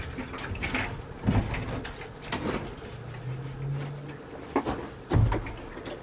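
Plastic kitty litter containers full of water being set down and shifted on a wooden shelf: a series of knocks and thumps, the loudest about five seconds in. A brief low hum sounds in the middle.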